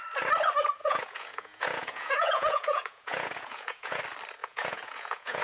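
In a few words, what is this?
turkey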